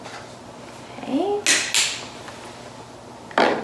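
Kitchenware being handled while vanilla is measured into a bowl: two sharp clicks of a metal measuring spoon and a small glass bottle, about a quarter second apart, right after a brief rising "mm" from a woman. Near the end a softer knock as the small bottle is set down on the wooden table.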